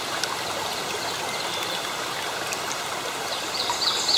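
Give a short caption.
Steady rush of running water like a stream.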